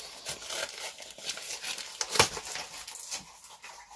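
Trading card packaging crinkling and tearing as packs are opened: a run of faint, irregular crackles with one sharper one about two seconds in.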